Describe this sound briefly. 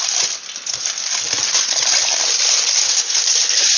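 Aluminium foil crinkling and crackling as it is folded and crimped by hand around a food parcel.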